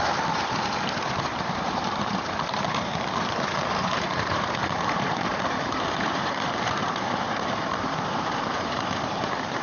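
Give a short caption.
Märklin H0 model train rolling on pressed-steel M-track, heard from a car within the train: a steady metallic rattle of the wheels with rapid clicks over rail joints and points.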